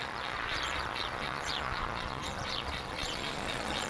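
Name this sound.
bird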